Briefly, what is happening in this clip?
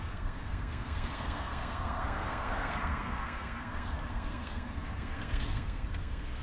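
Steady low rumble of a motor coach's engine and tyres at motorway speed, heard from inside the passenger cabin.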